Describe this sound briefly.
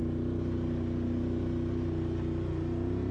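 Can-Am Outlander 850 ATV's Rotax V-twin engine running at a steady trail pace.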